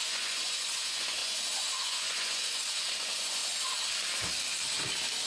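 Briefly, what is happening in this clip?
A 3D-printed eight-legged walking robot running under its single N20 gear motor. The motor turns a long screw drive, plastic gears and leg linkages, and gives a steady high whirring with light clicks from the mechanism.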